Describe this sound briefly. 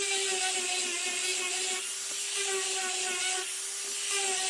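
Angle grinder with a sanding disc running and sanding a wooden board: a steady motor whine that wavers slightly in pitch as the pad is pressed and moved across the wood.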